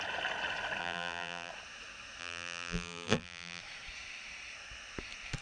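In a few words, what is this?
water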